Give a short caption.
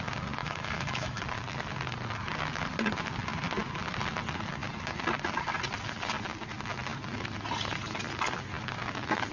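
Water splashing and dripping in a shallow muddy pond: irregular crackling clicks and splashes over a steady hiss.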